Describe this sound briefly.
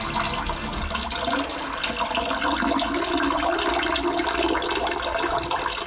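A man urinating against a tree trunk: a steady, splashing stream of liquid.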